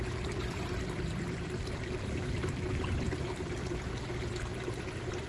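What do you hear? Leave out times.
Water from a small koi-pond waterfall trickling and splashing steadily into the pond.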